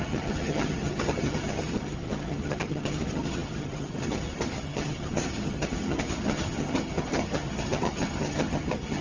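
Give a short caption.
Passenger train running along the track, heard through an open carriage window: a steady rumble with the wheels clacking over rail joints.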